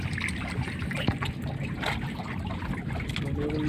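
Wet gillnet being hauled in over the side of a fishing boat, water trickling and dripping off the mesh, over a steady low hum. A single sharp knock comes about a second in.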